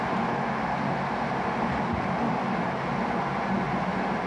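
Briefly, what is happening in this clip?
Train running steadily along the rails at speed, a constant rumble of wheels on track with a steady low hum underneath.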